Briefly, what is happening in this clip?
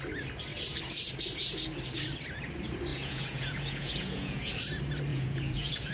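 A dense chorus of small caged birds chirping and tweeting, with pigeons cooing softly and low underneath.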